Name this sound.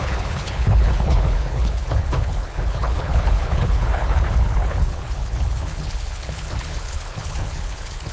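rain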